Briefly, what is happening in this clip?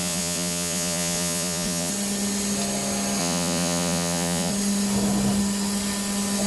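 5-axis CNC machine's spindle running with a steady high hum and hiss as it carves a block held in a vise.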